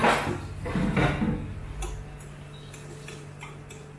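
A metal spatula scraping and tapping against a stainless steel frying pan while stirring chopped onions: two louder scrapes in the first second and a half, then a run of light ticks.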